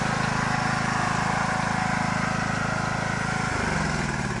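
Riding lawn mower engine running steadily as the mower is driven across the lawn, its note shifting briefly near the end.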